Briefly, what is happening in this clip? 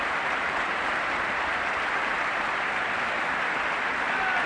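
A large audience applauding steadily for about half a minute, with a few voices calling out now and then.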